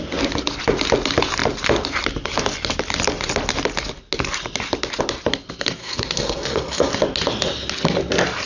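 Plastic spatula stirring a wet, sticky slime mixture of glitter and liquid soap in a plastic bowl: a dense run of small wet clicks and squelches, pausing briefly about four seconds in.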